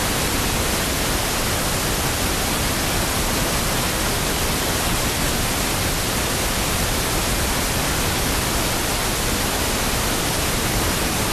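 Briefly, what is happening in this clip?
Steady, unbroken pink noise: a soft static hiss like a radio tuned between stations.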